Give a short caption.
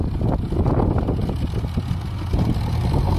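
JCB 3DX backhoe loader's diesel engine running under load as the front loader digs and lifts soil, revving up and easing off several times.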